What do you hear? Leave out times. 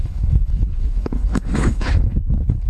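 Strong, gusty wind buffeting the microphone: a loud, continuous low rumble.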